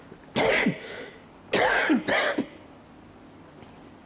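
An elderly man coughing: one cough about half a second in, then two more in quick succession about a second later.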